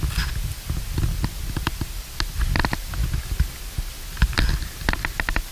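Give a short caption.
Choppy low rumble of wind and small waves slapping against an inflatable boat's hull.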